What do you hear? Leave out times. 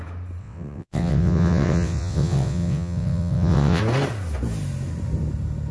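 Can-Am Maverick X3 side-by-side's turbocharged three-cylinder engine revving in several bursts of throttle, its pitch rising and falling, as it drives up to a wheelie ramp.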